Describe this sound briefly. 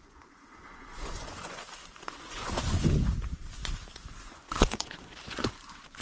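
Footsteps pushing through dry leaves and brush.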